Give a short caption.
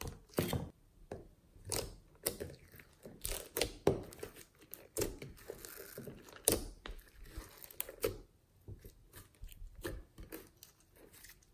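Foamy glossy slime being kneaded, squeezed and pulled apart by hand, making irregular sticky pops and crackles.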